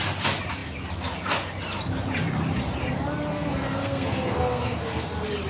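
Knocks and water sounds from a plastic bucket drinker being handled and rinsed out during cleaning. In the second half a drawn-out, gliding call-like tone rises and falls.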